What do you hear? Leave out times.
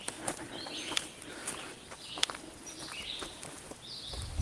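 Footsteps on a dirt trail strewn with dry leaves, at a walking pace, heard as faint scattered crunches.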